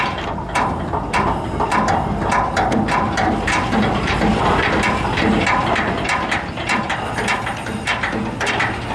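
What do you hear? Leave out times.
A boat's diesel engine running with a rapid, uneven clatter of knocks.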